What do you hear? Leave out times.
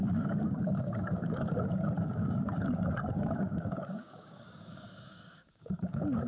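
Scuba diver breathing through a regulator underwater: a hiss on the inhale.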